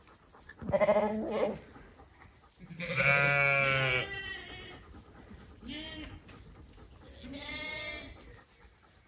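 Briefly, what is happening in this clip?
Zwartbles sheep bleating: about nine separate calls in a row, some deep and some higher-pitched.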